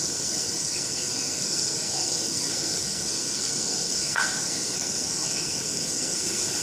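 Steady high-pitched drone of insects. A single sharp click about four seconds in.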